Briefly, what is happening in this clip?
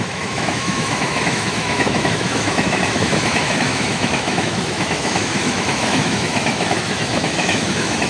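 Mumbai ICF-built EMU local train passing close by at speed, its wheels running over the track.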